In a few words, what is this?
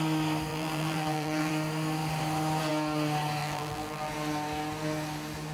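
orbital sander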